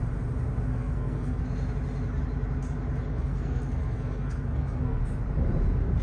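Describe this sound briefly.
Steady low rumble of a passenger boat's engine, heard from on board through an open side door.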